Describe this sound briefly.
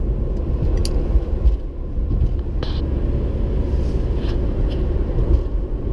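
Steady low rumble of engine and tyre noise inside a car's cabin while driving at speed.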